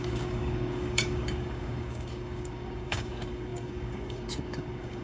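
Metal tongs clicking against plastic-wrapped meat trays and a plate: one sharp click about a second in, another about three seconds in, and a few fainter taps near the end, over a steady low hum.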